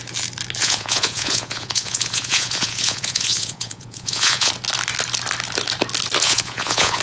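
Foil booster pack wrapper being torn open and crinkled in the hands: a dense run of crackling and rustling, with a short lull about halfway through.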